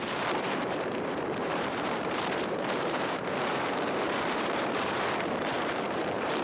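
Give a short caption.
Car at about 100 km/h: steady road and engine noise.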